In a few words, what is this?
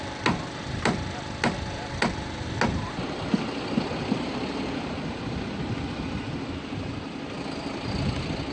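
engine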